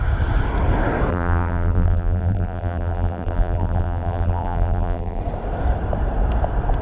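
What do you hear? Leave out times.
Wind buffeting a chest-mounted action camera's microphone as the bicycle rolls along, a steady low rumble.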